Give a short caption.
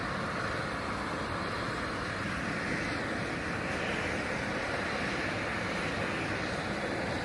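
Gas welding torch flame hissing steadily while it heats and welds two 20A steel pipes laid side by side.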